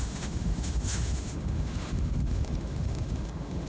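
Wind on the microphone outdoors: a low, uneven rumble, with a couple of brief faint hisses in the first second or so.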